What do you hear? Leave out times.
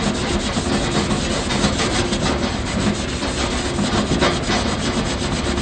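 Red Scotch-Brite pad scrubbed back and forth over stainless steel grill panels, a continuous rough rubbing as it cuts hard baked-on grease and yellow tint off the metal.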